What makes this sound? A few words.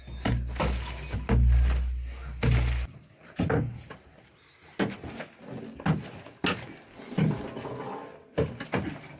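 impacts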